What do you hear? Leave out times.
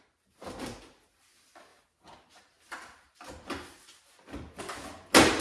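Honda Pilot's plastic rear bumper cover being pushed and slid into place by hand: irregular bursts of plastic scraping and knocking against the body.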